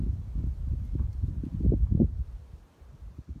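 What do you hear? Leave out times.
Wind gusting across the microphone.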